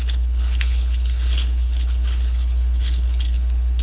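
Steady low electrical hum, with light, scattered ticks and rustles over it, some of them from a plastic snack bag being handled near the end.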